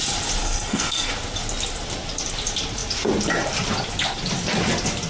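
Pakoras deep-frying in hot oil: a steady sizzle with scattered crackles.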